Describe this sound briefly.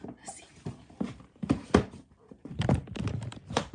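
Cardboard box being handled and set down: a run of irregular knocks and thumps, with rubbing and rustling from the box and the phone being moved between them.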